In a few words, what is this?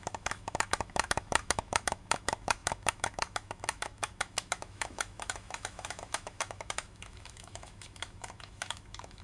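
game controller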